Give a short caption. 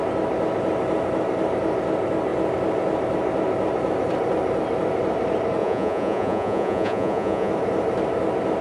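BNSF diesel-electric locomotive idling, a steady engine drone with constant humming tones that does not change.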